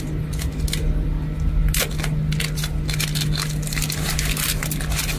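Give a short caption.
Packaging being unwrapped by hand: a paperboard box and a soft grey protective wrap rustle and crinkle in repeated short bursts, with small taps and clicks of handling. A steady low hum runs underneath.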